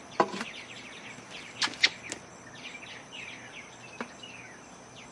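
Scattered sharp clicks and creaks from a black collapsible plastic stool straining under about 400 pounds of cinder blocks and weight plates.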